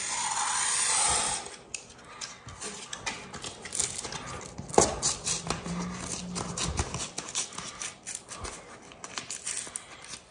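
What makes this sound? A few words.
utility knife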